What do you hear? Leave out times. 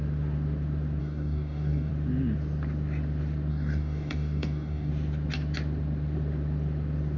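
Generator engine running with a steady low drone.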